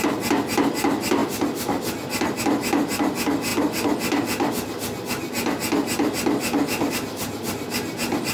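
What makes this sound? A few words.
power hammer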